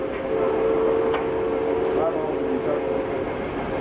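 A locomotive whistle sounds one steady blast of about three seconds, made of two close notes. Under it runs the rumble of the moving train heard inside a railroad car.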